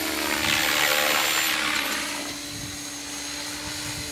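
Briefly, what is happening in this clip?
Electric RC helicopter (Gaui Hurricane 550 with a Scorpion 4020 brushless motor) flying, with a steady whine from the motor and drive and whooshing rotor blades that swell louder several times as it passes and manoeuvres.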